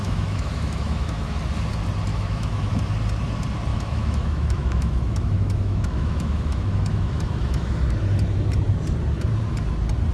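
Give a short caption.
Engine and tyre noise heard from inside a vehicle's cab driving on wet pavement: a steady low rumble.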